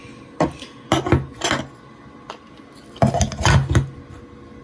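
Clacks and knocks of a hard display stand for a model airliner being handled and set down, a few quick ones in the first two seconds and a louder cluster a little past the middle.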